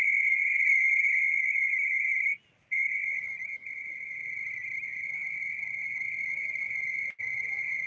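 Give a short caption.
A loud, steady, high-pitched whine: a single held tone with faint overtones.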